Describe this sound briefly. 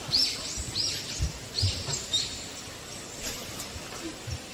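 Small birds chirping outdoors, many short high calls scattered throughout, with a few brief low thumps.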